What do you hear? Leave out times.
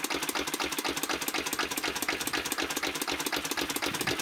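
Single-cylinder Lister CS stationary diesel engine running light with no load, a steady, rhythmic clatter.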